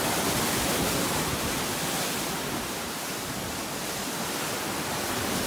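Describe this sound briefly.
Storm waves on Lake Superior crashing against and washing over a sandstone rock shoreline: a continuous rush of surf and spray.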